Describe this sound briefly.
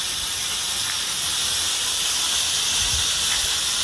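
Handheld gold bengal stadium flare burning with a steady hiss.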